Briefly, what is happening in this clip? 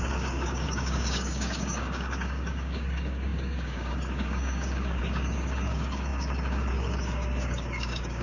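Heavy diesel earthmoving machinery running steadily with a deep engine drone, with several spells of harsh rushing noise over it.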